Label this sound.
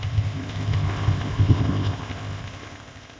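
embroidery machine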